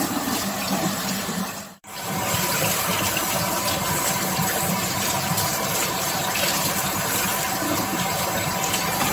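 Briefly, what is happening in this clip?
Kitchen faucet running in a steady stream, splashing over celery stalks held under it for rinsing.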